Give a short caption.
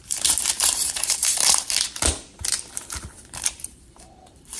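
Bursts of paper crinkling, rustling and tearing from trading cards and their wax-paper pack wrappers being handled, with a few sharp taps of cards or a stack set down on the table.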